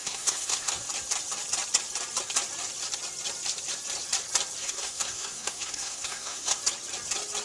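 A whisk beating in a bowl with rapid, irregular clicks against its side, emulsifying an orange vinaigrette as olive oil is drizzled in so the dressing doesn't separate.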